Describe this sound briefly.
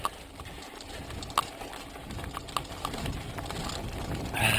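Mountain bike descending rough dirt singletrack at speed: a steady rumble of tyres on the trail, with sharp clicks and knocks from the bike's chain and frame as it hits roots and rocks.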